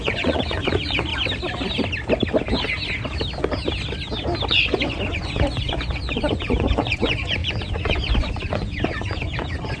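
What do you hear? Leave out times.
Chickens clucking while they feed.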